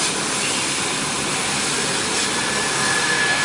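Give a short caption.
Steady hiss of a 150 W CO2 laser cutting machine at work cutting plywood, the air assist and exhaust blowing continuously.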